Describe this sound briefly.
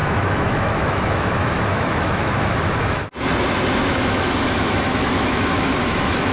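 Steady in-flight cockpit noise of a Cessna Citation M2 business jet in cruise: a constant drone of airflow and engines.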